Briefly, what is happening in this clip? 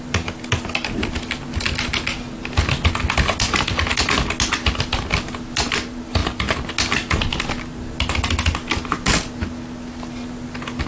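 Typing on a computer keyboard: fast, irregular keystroke clicks, with a faint low steady hum underneath.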